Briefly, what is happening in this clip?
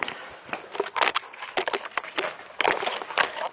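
Sporadic airsoft gunfire: single sharp cracks at irregular intervals, some in quick succession, during an exchange of fire.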